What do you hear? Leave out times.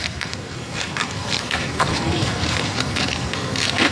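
Skateboard on asphalt.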